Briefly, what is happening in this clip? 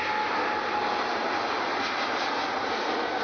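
Jet airliner passing close by.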